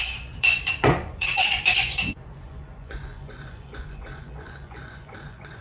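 Spoon or whisk clinking rapidly against a mixing bowl while batter is stirred. The clinks stop about two seconds in, and softer, quieter stirring taps follow.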